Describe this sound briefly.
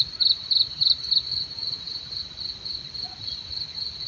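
Insect chirping.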